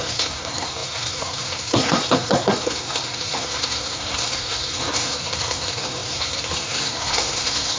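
Frozen butter vegetables sizzling and crackling in a hot frying pan with browned Schupfnudeln. A few louder knocks come about two seconds in as the last frozen pieces drop from the packet, and a wooden spatula starts stirring near the end.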